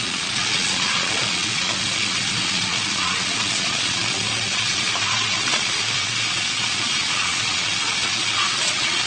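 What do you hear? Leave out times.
Steady outdoor hiss with faint, irregular scraping ticks of a hand vegetable peeler stripping the skin off a cucumber.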